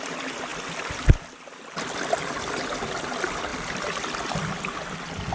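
Shallow creek trickling and rushing over rocks, a steady sound of running water. A single low thump about a second in.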